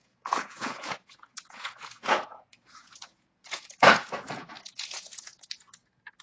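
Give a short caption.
Foil wrapper of a trading-card pack being torn open and crinkled, with the cards inside being handled.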